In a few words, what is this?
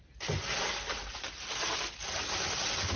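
plastic bag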